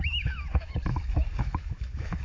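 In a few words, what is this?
bird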